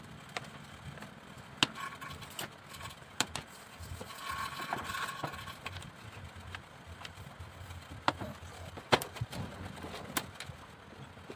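Bamboo cage-frame strips and rods clicking and knocking as they are handled, fitted together and set down on a workbench: scattered sharp taps, with a short scraping rustle around the middle.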